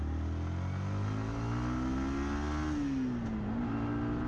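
Yamaha MT-15's 155 cc single-cylinder engine pulling under acceleration, its pitch rising steadily, then dropping at an upshift about three seconds in and climbing again.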